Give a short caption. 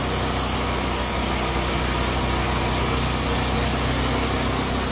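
A 420cc four-stroke, roughly 15 hp engine runs steadily, driving a bandsaw mill's blade as it cuts along a log.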